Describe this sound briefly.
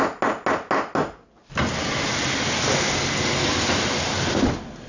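Claw hammer driving a nail into baseboard molding: a few knocks.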